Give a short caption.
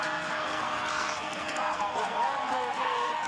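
Stadium crowd cheering a home goal.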